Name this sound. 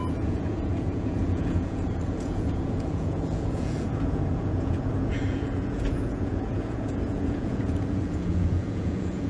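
vehicle interior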